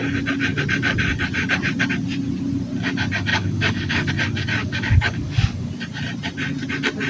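Felt-tip marker rubbing back and forth on paper in quick short strokes, about eight a second, in runs of a second or two with brief pauses. A faint steady hum sits underneath.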